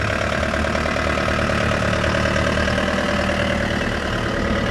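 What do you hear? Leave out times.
An engine running steadily at idle, with a constant pitched drone.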